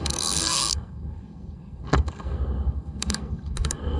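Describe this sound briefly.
Fishing reel being cranked to bring in a line that turns out to be snagged, with scattered mechanical clicks and rattles.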